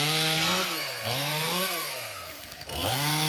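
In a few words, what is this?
chainsaw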